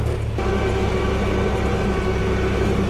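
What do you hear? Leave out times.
Side-by-side UTV engine running while driving on a trail.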